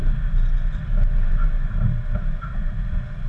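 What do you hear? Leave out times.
2008 Jeep Wrangler JK's engine running at low speed while crawling over rough off-road ground: a low, muffled rumble with a few knocks.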